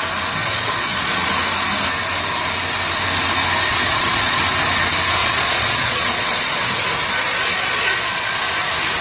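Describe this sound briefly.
Sawmill band saw running and ripping a mahogany plank lengthwise: a loud, steady hiss over a low motor hum, the high hiss falling away and coming back a few times as the plank is fed through.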